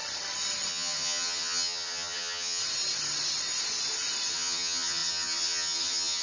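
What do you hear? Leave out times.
Electric angle grinder with an abrasive disc grinding down a weld on square steel tubing: a loud, steady, high-pitched grinding whine, broken by several short changes in the noise.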